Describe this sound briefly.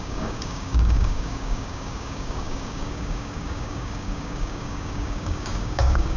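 Small sharp clicks and taps of hands working stripped wires into the screw terminals of a robot's motor-driver board, spaced out over a steady low background hiss.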